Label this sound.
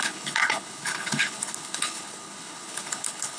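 plastic case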